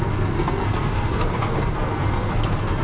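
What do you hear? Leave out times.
Massey Ferguson tractor running steadily under load, heard from inside the cab as its rear blade pushes snow.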